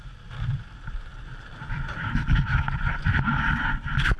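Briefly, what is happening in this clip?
A chairlift running through its terminal, heard on an action camera: a low rumble with wind buffeting the microphone, a faint steady whine from the lift machinery and a few sharp mechanical clacks.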